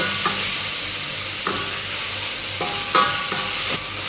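Grated carrots, onion and garlic sizzling in hot oil in a stainless steel pot while being stirred with a wooden spoon. The spoon knocks against the pot several times, each knock leaving a short metallic ring, the loudest about three seconds in.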